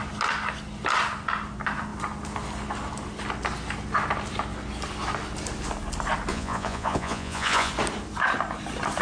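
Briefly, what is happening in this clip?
Siberian husky working a stacked plastic treat-puzzle toy with its nose.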